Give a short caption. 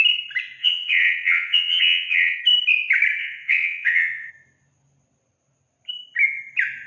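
Yellow-vented bulbul (trucukan) singing three phrases, each a quick run of repeated falling notes.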